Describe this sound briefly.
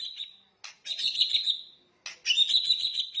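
White-rumped shama (murai batu) giving its harsh crackling "kretekan" call.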